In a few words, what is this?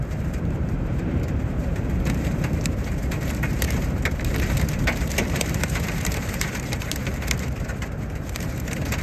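wind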